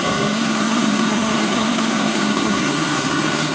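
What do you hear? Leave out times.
O.S. .46 two-stroke glow engine of a model airplane running on the ground with the plane held back by hand.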